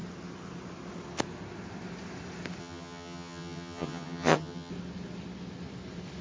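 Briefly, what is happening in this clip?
A steady low motor hum, like an engine running at a constant speed, with a few short sharp clicks scattered through it.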